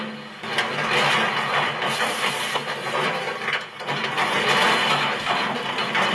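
Scrap-yard material handler's diesel engine running under load while its hydraulic grapple crushes a Nissan Skyline, with the car's metal body crunching and crumpling in an irregular grinding noise.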